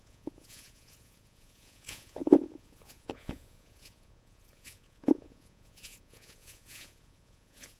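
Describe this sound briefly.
Red currant bush leaves and twigs rustling as berry clusters are stripped off by hand, with a few short soft knocks scattered through.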